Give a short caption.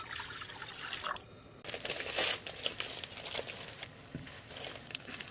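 Instant ramyeon being cooked in a pot on a gas stove: plastic seasoning packets tearing and crinkling in loud bursts over steady boiling.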